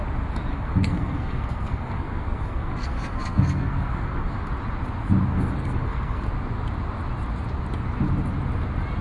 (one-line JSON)
{"title": "大佳河濱公園, Taipei City - in the Park", "date": "2014-02-16 16:39:00", "description": "sitting in the Park, Pedestrian, Traffic Sound, A lot of people riding bicycles through, Birds singing\nDistant drums, Tennis Sound\nBinaural recordings, ( Proposal to turn up the volume )\nZoom H4n+ Soundman OKM II", "latitude": "25.08", "longitude": "121.53", "timezone": "Asia/Taipei"}